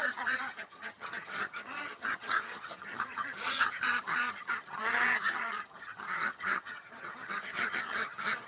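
A flock of domestic ducks quacking together in a loud, steady, overlapping chorus as they stream out of their pen.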